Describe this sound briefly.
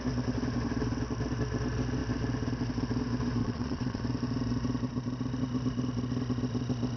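Old Arctic Cat snowmobile's two-stroke engine idling at a steady pitch.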